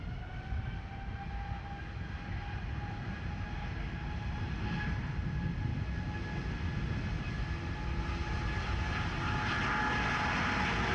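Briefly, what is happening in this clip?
Airbus A330-900neo's Rolls-Royce Trent 7000 engines spooling up to takeoff thrust with a rising whine.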